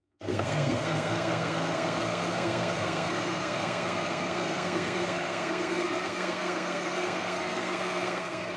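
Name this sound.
blender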